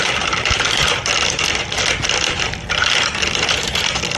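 Bicycles rolling along an asphalt road: a fast, uneven run of small clicks and rattles over a steady low rumble of tyres and wind on the microphone.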